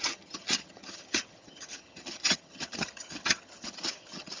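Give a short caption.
A small pointed hand digging tool scraping and stabbing into damp, gritty soil to dig around a buried find.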